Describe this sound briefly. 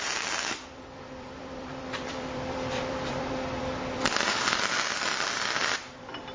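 Arc welding on steel.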